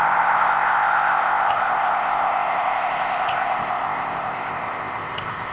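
Model freight train rolling past on the track: a steady whirring hiss of wheels and motors that fades as the locomotives draw away, with faint clicks about every two seconds.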